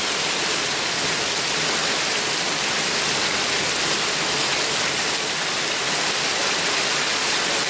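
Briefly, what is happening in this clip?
Heavy rain falling steadily on trees and grass, a dense even hiss.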